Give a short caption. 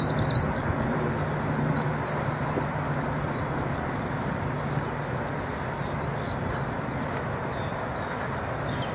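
Airbus A380's four jet engines running at low taxi power: a steady, even rumble with a low hum. Small birds chirp now and then.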